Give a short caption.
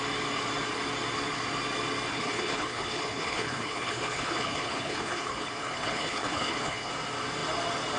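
Metal lathe running with a carbide-insert boring bar cutting inside the bore of a shaft. It makes a steady mechanical whine with several held high tones.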